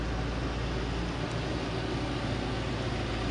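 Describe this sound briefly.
Engine of a heavily loaded log truck labouring steadily as it climbs a steep dirt slope under a full load of acacia logs.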